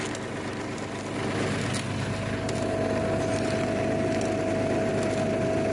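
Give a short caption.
A machine's mechanism running steadily.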